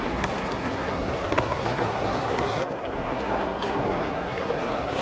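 Steady hiss of running river water, with no distinct events. The highest part of the hiss drops away about three seconds in.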